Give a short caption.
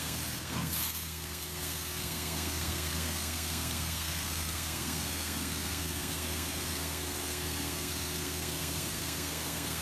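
Jim Coleman WaterWizard 1.0 car wash machine running with a steady low hum.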